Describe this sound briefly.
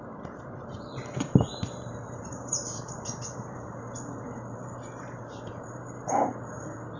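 High, sharp bird chirps play from a bird video on laptop speakers.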